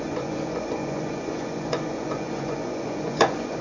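Screwdriver turning a trimmer potentiometer on a circuit board, giving a few small sharp clicks, the loudest about three and a half seconds in, over a faint low hum.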